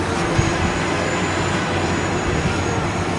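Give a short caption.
Heavy construction machinery running.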